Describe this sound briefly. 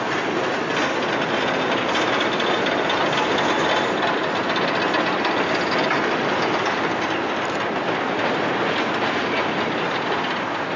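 Empty coal hopper cars of a long freight train rolling past: a steady rolling rattle of steel wheels on rail, with faint clicks scattered through it.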